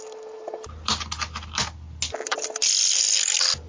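Metal parts clicking and rattling in a series of sharp clicks, then a loud burst of rushing noise lasting about a second, starting about three seconds in.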